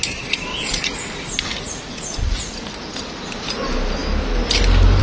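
Light clicks and rattles from the metal fittings and spray gun of a coiled air-compressor hose being handled, with a few short, high falling bird chirps in the background. A low rumble builds near the end.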